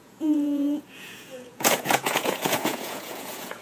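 A short hummed "mm" from a person, then about two seconds of quick, irregular clicking and rustling close to the microphone.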